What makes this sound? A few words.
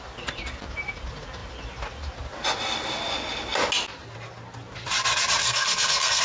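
sandpaper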